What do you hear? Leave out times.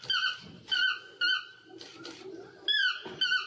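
A toucan calling: three pairs of short, high yelping calls, each one falling in pitch.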